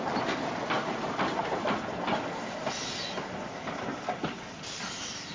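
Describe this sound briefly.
Small steam tank locomotive close by.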